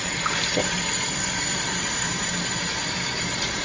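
Kitchen tap running steadily, water pouring over raw pork intestine being rinsed by hand above a plastic bowl in the sink. A light knock just under a second in.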